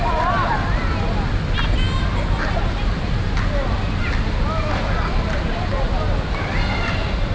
New Taipei City Hall, Banqiao District, Taiwan - In the Plaza
In the Plaza